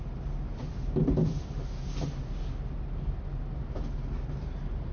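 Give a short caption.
The lid of a metal trading-card tin being fitted and the box handled.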